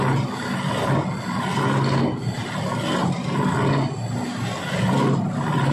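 Hand turning chisel cutting into a long wooden blank spinning on a lathe: a rasping scrape that swells and fades with each pass of the tool, over the lathe's steady hum.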